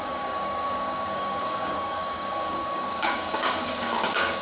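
Four or five sharp plastic clicks and knocks about three to four and a half seconds in, as the fuel cap is screwed onto the small petrol engine's steel fuel tank. They sit over a steady hum with a thin high whine.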